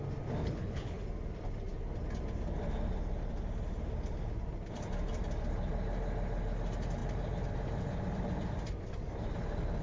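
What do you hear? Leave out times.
Peterbilt semi truck's diesel engine running under load as the truck pulls away and drives, heard from inside the cab, with a deep steady drone.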